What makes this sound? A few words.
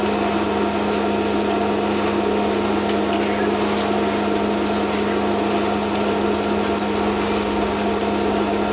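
dough patting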